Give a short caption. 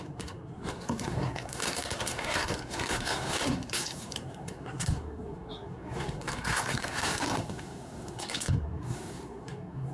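Wrapped trading-card packs crinkling and rustling as they are pulled by hand out of a cardboard booster box, in irregular bursts with short pauses.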